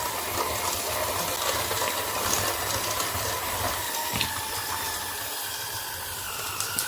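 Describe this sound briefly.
Electric hand mixer creaming butter in a plastic bowl.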